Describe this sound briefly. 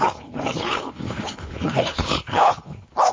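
Two corgis play-fighting, growling and yapping at each other almost without a break, with frequent sharp barks throughout.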